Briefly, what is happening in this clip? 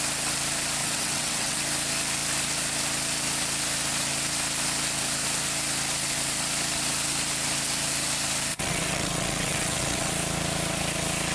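A motor drones steadily.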